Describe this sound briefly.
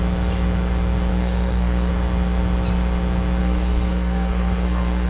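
Steady electrical mains hum on the nest camera's audio.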